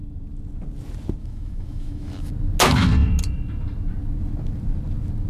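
A single shot from a revolver chambered in .460 S&W Magnum, fired with a milder .45 Long Colt cartridge, about three seconds in, with a short echo of the indoor range after it.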